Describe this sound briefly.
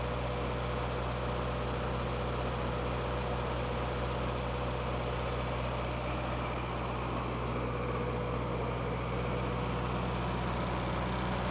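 Perkins four-cylinder diesel engine of an FG Wilson 40 kW generator set running steadily at constant speed.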